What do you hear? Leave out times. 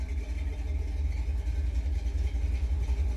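A 350 Chevrolet V8 idling steadily, heard close under the truck by its MagnaFlow dual exhaust.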